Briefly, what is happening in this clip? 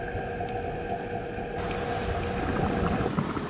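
Underwater ambience heard through a camera housing.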